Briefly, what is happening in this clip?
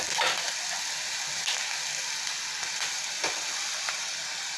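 Oil and onion tempering sizzling quietly in a pan, with a few light taps.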